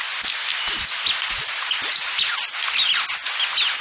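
Giant hummingbird calling: a quick run of short, high-pitched squeaks, several a second, over a steady hiss.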